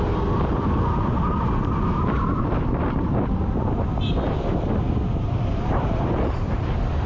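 A vehicle's engine running while travelling, with heavy wind buffeting the microphone; a steady whine fades out about two seconds in.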